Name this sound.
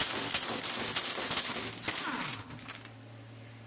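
impact wrench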